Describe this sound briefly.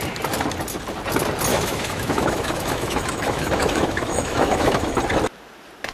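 Horse-drawn carriage rolling over stone paving, its wheels and hooves making a dense, continuous clatter.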